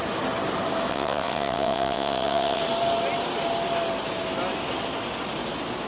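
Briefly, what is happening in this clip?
City street traffic: cars passing with engine and tyre noise, under the indistinct voices of people on the pavement.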